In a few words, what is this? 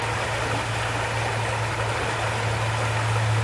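river, bird flock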